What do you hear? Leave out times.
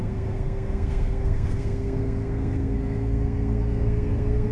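Volvo B9TL bus heard from inside the lower deck while driving: the Volvo D9B engine and its very loud radiator cooling fan give a steady drone with a strong whine.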